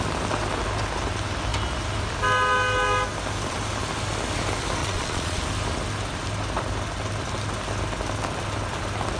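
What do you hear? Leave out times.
Heavy rain hissing on a wet city street with traffic, under a steady low engine hum at idle.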